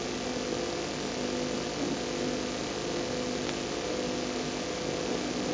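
Steady electrical mains hum with a faint hiss under it, carried on the soundtrack of old video footage. Nothing else stands out.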